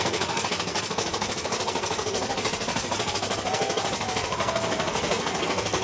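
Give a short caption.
Big Thunder Mountain Railroad mine-train roller coaster rolling along its track, heard from on board: a rapid, steady mechanical clatter that holds unchanged throughout.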